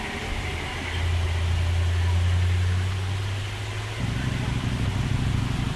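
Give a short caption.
Car engines revving and accelerating.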